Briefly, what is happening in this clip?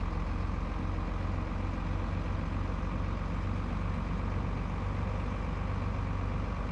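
Heavy diesel engine of earthmoving equipment running steadily.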